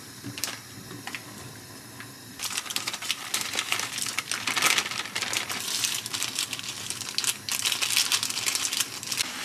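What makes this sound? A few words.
frying noodles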